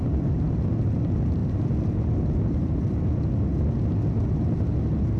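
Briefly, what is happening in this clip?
Airbus A350-900 cabin noise during takeoff: its Rolls-Royce Trent XWB engines at high power with rushing air, heard from inside the cabin as a loud, steady, deep noise.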